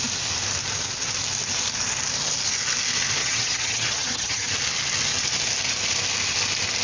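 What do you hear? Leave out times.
Diced boiled potatoes sizzling in hot oil in a frying pan, a steady frying hiss.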